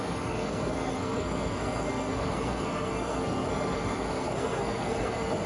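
Steady rushing hum of a flatbed stencil cutter's 1/2 HP vacuum hold-down pump running, unchanging throughout.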